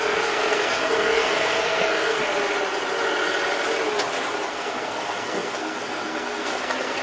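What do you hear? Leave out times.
Yanmar tractor's diesel engine and drivetrain running as it drives, heard from the driver's seat, with a mechanical rattle.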